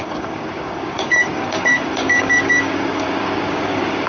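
Induction cooktop control panel beeping as its buttons are pressed: about six short, high beeps in quick succession in the second half. A faint steady hum and a few light clicks of a utensil in the pot run underneath.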